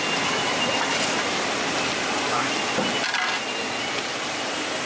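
Steady hissing background noise of a busy street-food stall, with a few light clicks and knocks, the clearest about three seconds in.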